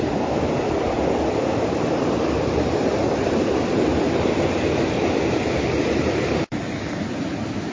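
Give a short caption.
Shallow rocky stream rushing over boulders in close-up rapids, a loud and steady wash of water.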